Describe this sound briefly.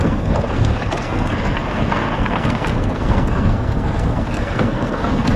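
Mountain bike ridden over rough trail: wind rushing steadily on the microphone, with frequent clicks and rattles from the bike and tyres over the ground.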